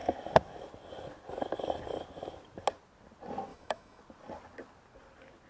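Several sharp clicks and knocks with rubbing and rustling between them, from rubber-gloved hands handling the motorcycle's fuel tank and the fuel gauge sensor wiring connector.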